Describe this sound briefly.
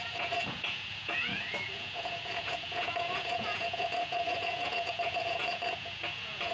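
Pitha frying in hot oil in an iron wok: the oil sizzles and spits with rapid small pops throughout.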